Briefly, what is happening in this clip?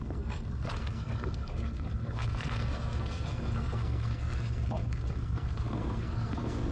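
Small waves lapping against a plastic kayak hull over a steady low rumble of water and wind, with a few light scattered taps and clicks.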